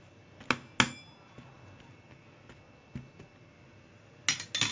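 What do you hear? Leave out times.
Metal spatula clinking against a baking tray while eggplant and potato strips are pushed into place.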